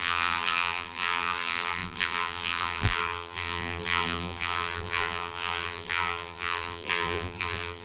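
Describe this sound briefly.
A cow being milked by hand: rhythmic squirts of milk hitting milk in a plastic bucket.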